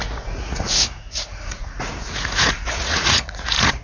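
Marker writing on a whiteboard: a run of short scratchy strokes, the loudest two a little past three seconds in and near the end, over a faint low hum.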